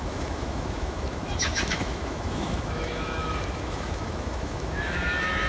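Two faint calls from Highland cattle, a short one about two and a half seconds in and a longer, louder one near the end, heard over quiet forest background. A brief crackle of twigs comes about one and a half seconds in.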